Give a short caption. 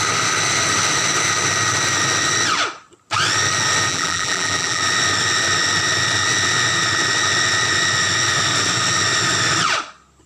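Electric mini food chopper grinding chicken and garlic, its motor running with a loud high whine.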